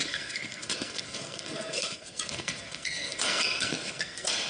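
Badminton rally: rackets strike the shuttlecock in sharp cracks, several to a couple of seconds apart, the hardest about three and a half and four and a half seconds in. Short high squeaks of court shoes come in between.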